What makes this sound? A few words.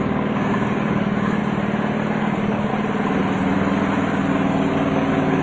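air compressor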